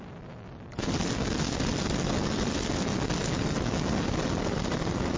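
Sport motorcycles held flat out at about 140 km/h in top gear, heard from a helmet-mounted camera as a steady rush of wind and engine noise. About half a second in, the sound jumps suddenly much louder and rougher, with wind buffeting the microphone, as the audio switches from the KTM RC200 to the Yamaha R15M at about 145 km/h.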